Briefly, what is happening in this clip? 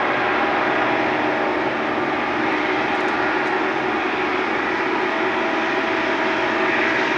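Diesel locomotives of a freight train running, a steady heavy drone with whining tones through it, beginning abruptly and holding level throughout.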